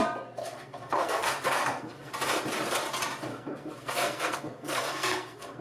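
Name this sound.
crushing pork rinds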